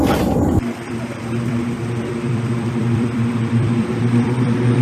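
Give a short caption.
Steady, loud drone of a turboprop airliner's engines and propellers heard from inside the cabin in flight, with a low hum.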